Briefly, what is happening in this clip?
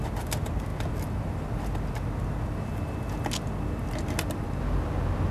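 Scattered light clicks and taps, a dozen or so at uneven intervals, over a low steady hum.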